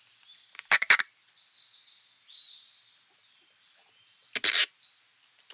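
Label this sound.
packing tape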